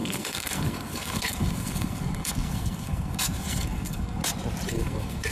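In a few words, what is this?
spade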